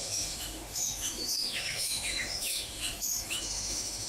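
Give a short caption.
Sanger birds singing.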